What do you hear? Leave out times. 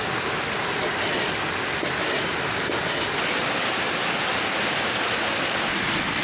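A stream flowing steadily over rocks, with a few sharp knocks and clicks from handling food and utensils.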